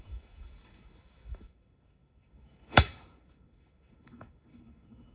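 A 58-degree golf wedge striking the ball: one sharp, crisp crack about two and a half seconds in.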